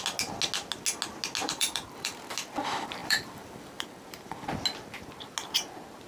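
Metal spoon clinking against a small porcelain bowl as sour cream and paprika are stirred: a quick run of light clicks for the first couple of seconds, then a few scattered taps and scrapes as the sour cream is spooned out.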